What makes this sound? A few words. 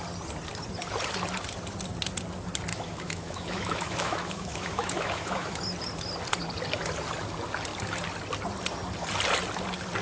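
water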